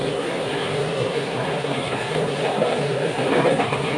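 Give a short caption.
Pressure washer running with a steady motor hum while its water jet hisses against the fins of an engine radiator core, with a few short knocks.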